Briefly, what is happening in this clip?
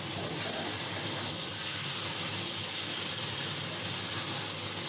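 Potatoes and spice paste sizzling steadily as they fry in oil in a kadai, while a spatula turns them.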